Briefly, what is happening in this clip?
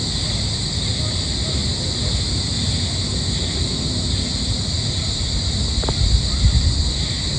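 Evening insect chorus: a steady, unbroken high chirring in several even bands, over a low continuous rumble.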